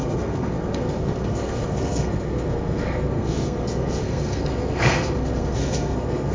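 Graphite pencil shading on paper: irregular short scratchy strokes over a steady low background hum.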